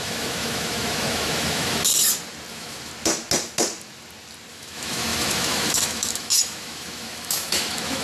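Metal utensil clinking and knocking against a cooking pot several times, over a low steady hiss of the rice cooking on the stove.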